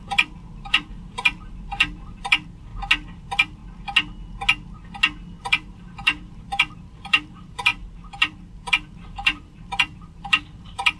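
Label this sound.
clock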